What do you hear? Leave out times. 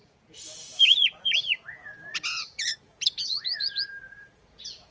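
Oriental magpie-robin singing.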